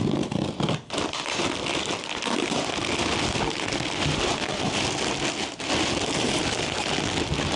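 Plastic packaging bag and air-cushion wrap crinkling and crackling as it is pulled open and handled inside a cardboard box.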